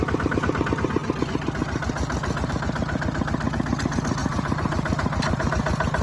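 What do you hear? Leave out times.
Single-cylinder diesel engine of a Kubota RT140-type two-wheel walking tractor running steadily with a rapid, even chugging beat as it drives through wet rice-field mud.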